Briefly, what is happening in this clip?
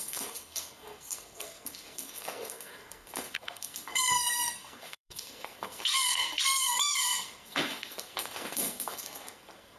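A Great Swiss Mountain Dog playing with a toy on a tile floor: four short groups of high-pitched squeals that bend in pitch.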